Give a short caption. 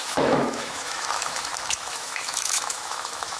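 Beaten eggs sizzling in a hot oiled frying pan as the omelette sets: a steady hiss dotted with small crackles.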